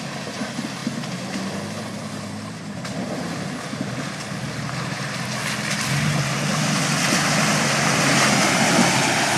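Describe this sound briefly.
Ford Ranger pickup driving through a deep mud hole, its engine revving up and down several times with water and mud splashing.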